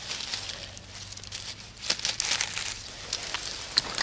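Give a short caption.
Dry grass and leaf litter rustling and crackling as hands pull mushrooms from the ground and gather them.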